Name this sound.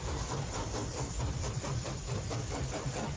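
train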